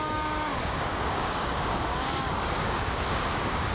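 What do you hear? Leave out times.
Steady wind rush on a radio-controlled flying wing's onboard camera.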